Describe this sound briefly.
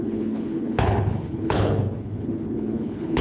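Lift car in motion.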